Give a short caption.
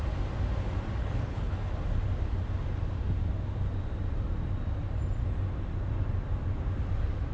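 Steady low rumble of a diesel semi-truck engine running as the tractor-trailer maneuvers.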